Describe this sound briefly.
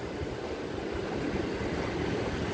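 Wind buffeting the microphone over the wash of sea water around a small boat.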